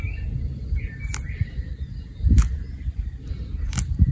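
A tortoise biting into a large green leaf: four crisp crunching snaps a little over a second apart, over a low rumble.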